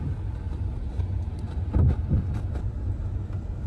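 Low, steady rumble of a car's engine and road noise heard from inside the cabin as it drives slowly along a street, with one brief louder sound about halfway through.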